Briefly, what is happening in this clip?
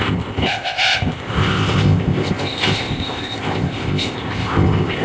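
Steady rumble of road and wind noise from a moving vehicle in bridge traffic.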